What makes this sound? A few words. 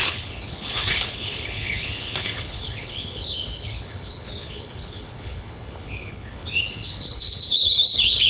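songbird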